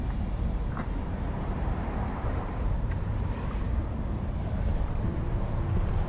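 Steady city street traffic noise: a low rumble of passing cars on the road.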